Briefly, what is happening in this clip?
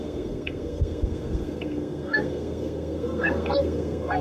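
A flock of geese flying overhead, honking.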